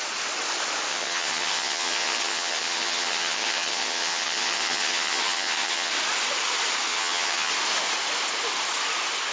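Sea waves breaking steadily on a sandy beach: a continuous even wash of surf.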